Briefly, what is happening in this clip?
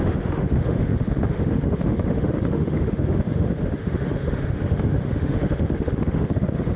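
Motorcycle riding at steady road speed, heard from the bike itself: a steady low rush of wind on the microphone with the engine running underneath.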